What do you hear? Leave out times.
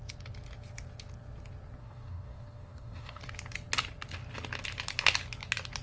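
Small plastic parts and packaging handled at close range.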